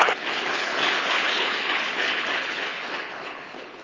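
Audience applauding. The sharp, distinct claps stop about a third of a second in, leaving an even, softer spread of clapping that slowly dies down.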